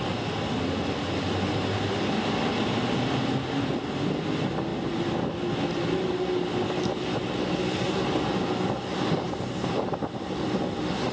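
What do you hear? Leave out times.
Steady rush of a waterfall and whitewater rapids.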